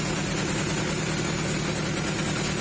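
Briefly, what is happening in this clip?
Fishing boat's engine running steadily under way, a constant low drone that does not change in pitch or loudness.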